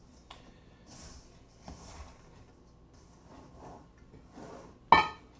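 Hands tossing raw chicken pieces in flour in a stainless steel mixing bowl, soft scattered rustling. A little after four and a half seconds in, one loud ringing metallic clang as the steel bowl is knocked or set down.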